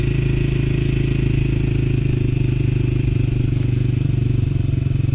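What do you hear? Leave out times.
Small engine of a Kawasaki 50 youth ATV running under throttle as it works through a snow rut.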